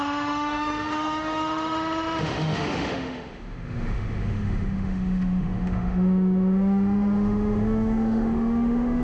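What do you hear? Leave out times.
Nissan 350Z's V6 engine pulling hard on a flying track lap, heard from outside the car. Its pitch climbs through long rising sweeps and falls back in between, with three short drops in loudness.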